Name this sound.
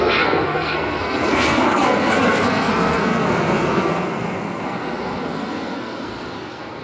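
airplane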